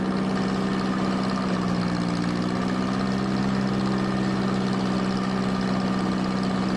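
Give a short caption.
Case CK530 tractor engine running at a steady idle.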